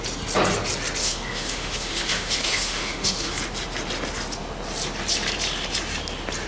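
A hand tool scraping and brushing softened carbon deposits out of the combustion chambers of a Toyota cylinder head, in short irregular scratchy strokes.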